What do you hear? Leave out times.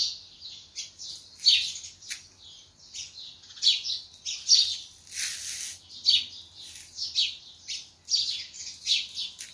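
Small birds chirping.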